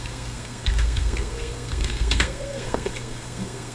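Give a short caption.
Computer keyboard keys clicking as text is typed, in two short runs of keystrokes, over a faint steady hum.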